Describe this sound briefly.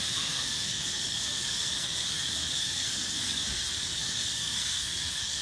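Steady chorus of insects, a continuous high-pitched drone that never breaks.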